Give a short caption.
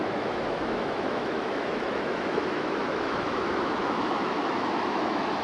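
Shallow river rushing over rocks and riffles: a steady roar of running water.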